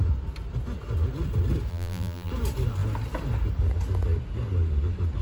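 Low, uneven rumble of a running vehicle engine, with faint voices in the background.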